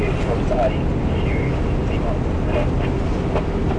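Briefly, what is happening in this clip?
MAN 4x4 truck's diesel engine running steadily as the truck drives at road speed. The sound is a loud, constant low drone mixed with road and wind noise.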